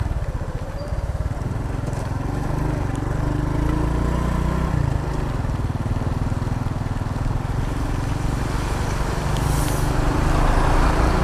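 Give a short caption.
Honda Pop 110i's small single-cylinder engine under way with a passenger aboard, its pitch rising and falling with the throttle and gear changes, over a steady rush of wind and road noise.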